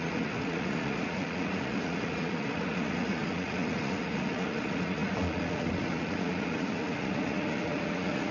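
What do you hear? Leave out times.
Pipe-bending machine running steadily while it bends a stainless steel tube.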